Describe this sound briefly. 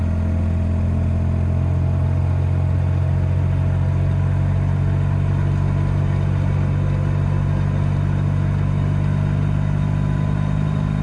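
Ligier Ambra microcar's Lombardini two-cylinder diesel, heard loud from inside the cabin.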